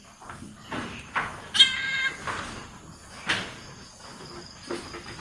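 A goat bleats once, a high call lasting about half a second, about one and a half seconds in, during a difficult kidding (dystocia) being helped along by hand. A few short scuffing handling noises come before and after it.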